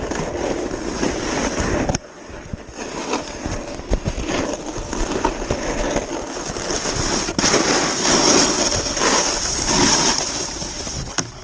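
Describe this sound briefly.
Snowboard sliding and carving down a groomed slope: the board's base and edges scrape over the snow, the noise swelling and easing with each turn, with wind buffeting the microphone.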